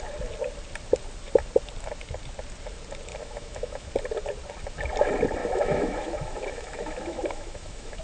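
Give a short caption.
Muffled underwater noise picked up by a submerged camera: water rushing and bubbling in surges.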